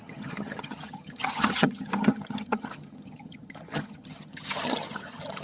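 Shallow muddy water splashing and sloshing in irregular swishes as hands work in it, with a few sharp knocks and clicks.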